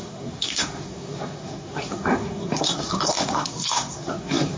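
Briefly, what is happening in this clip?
Close-miked eating: people biting and chewing fried chicken, a string of irregular short wet clicks and crunchy crackles, over a steady low hum.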